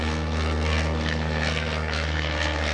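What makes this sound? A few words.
propeller airplane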